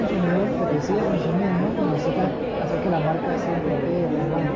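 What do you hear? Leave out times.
Many people talking at once in a large room: a steady, indistinct hubbub of overlapping conversations, as an audience talks among itself in small groups.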